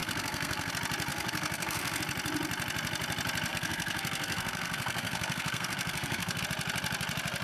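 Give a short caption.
Engine of a farm plowing machine running steadily.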